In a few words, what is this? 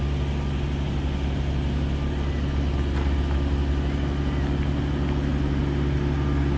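traffic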